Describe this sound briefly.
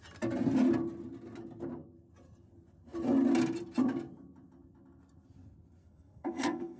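Metal parts of a tractor's fan drive being worked by hand as the fan blades and their bolts are taken off.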